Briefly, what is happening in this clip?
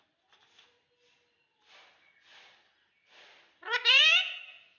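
Rose-ringed parakeet vocalising.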